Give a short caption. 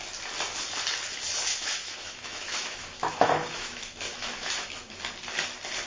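Plastic candy wrappers crinkling and crackling as Pelón Pelonetas tamarind lollipops are unwrapped by hand.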